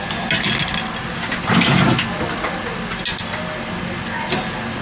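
Light clicks and knocks of a Huawei Mate 9 smartphone and its back cover being handled on a work mat. The loudest knock comes about two seconds in and a sharp click a little after three.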